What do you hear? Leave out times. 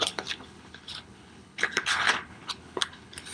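Pages of a large hardcover picture book rustling and flapping as they are turned and handled. The sound comes in several short bursts, with small taps and clicks between them.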